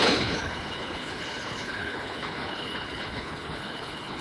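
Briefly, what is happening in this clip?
Freight train rolling past on the rails, with wheel clatter and a faint intermittent wheel squeal.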